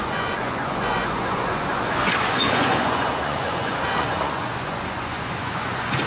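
Steady outdoor traffic hum with a few brief sharp clicks.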